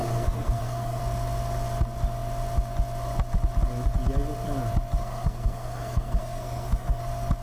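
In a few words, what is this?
keyboard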